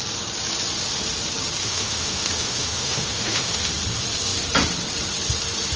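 Whole tilapia in wire grill baskets sizzling on a grill, a steady hiss, with a single sharp tap about four and a half seconds in.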